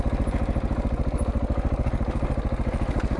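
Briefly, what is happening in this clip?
KTM enduro motorcycle engine running under throttle.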